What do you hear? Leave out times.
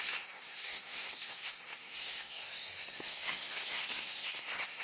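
Insects droning steadily at a high pitch, with scattered light rustles and clicks close by.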